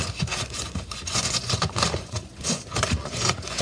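Scissors cutting through clear tape on a cardboard box, a string of irregular snips, scrapes and crinkles.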